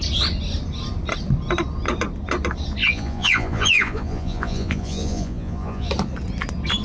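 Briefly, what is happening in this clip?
A flock of house crows cawing, many short calls overlapping at irregular intervals, several of them falling in pitch.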